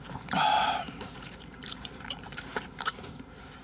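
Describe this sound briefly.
Scattered clinks and knocks of a drinking glass and dishes being handled on a desk.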